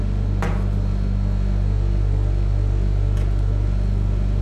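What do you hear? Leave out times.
Steady electrical hum of a rolled-ice-cream cold-plate machine's refrigeration unit, with metal scraper spatulas clicking and scraping against the frozen steel plate. There are a few scattered clicks.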